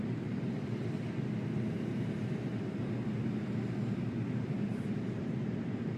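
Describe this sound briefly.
Steady cabin noise of a passenger plane in flight, engine and airflow heard from inside the cabin, with a faint steady hum at times.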